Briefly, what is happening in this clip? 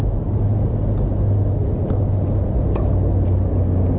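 Steady low rumble of outdoor background noise, with a few faint sharp knocks over it.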